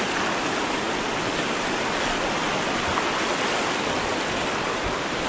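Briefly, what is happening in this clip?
Fast river rapids rushing steadily over rocks.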